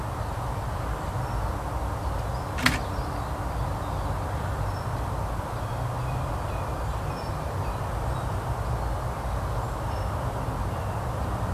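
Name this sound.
outdoor ambience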